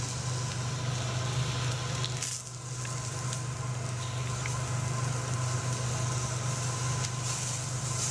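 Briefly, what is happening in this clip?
Food sizzling and frying on a teppanyaki iron griddle, a steady crackling hiss with occasional clicks of utensils, over a constant low hum.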